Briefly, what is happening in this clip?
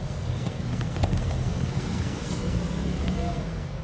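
Steady low background rumble.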